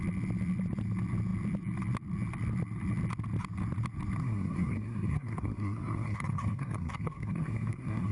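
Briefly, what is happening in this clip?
Mountain bike rolling downhill over rough dirt singletrack, heard through the camera riding along: a loud, steady rumble of wind and trail vibration with constant small rattles and knocks.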